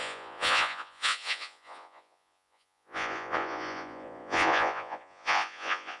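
Hobbyking Bixler 3 foam RC plane crash-landing in grass, heard through its onboard camera: air hiss and a falling whine from the electric motor and propeller winding down, broken by several hard knocks and scrapes as the airframe hits and tumbles. After a short gap the same crash plays again slowed to half speed, lower and drawn out, with its loudest knock about four and a half seconds in.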